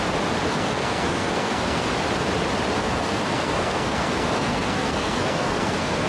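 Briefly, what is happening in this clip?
Shallow, rocky river rushing over boulders through a white-water riffle: a steady, unbroken rush of water.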